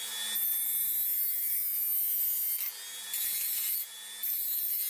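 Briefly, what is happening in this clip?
Handheld rotary tool with a thin cut-off disc cutting through a thin metal rod.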